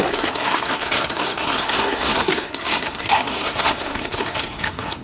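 Plastic bag of brown sugar crinkling as it is shaken and squeezed out over a stockpot. The crackle dies down near the end.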